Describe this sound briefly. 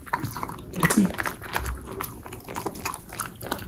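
A Jindo-mix dog chewing a small dental chew stick: faint, irregular crunching and gnawing clicks.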